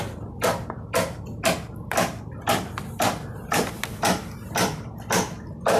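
Footsteps walking along wooden planks, an even pace of about two steps a second, each step a short scuffing crunch.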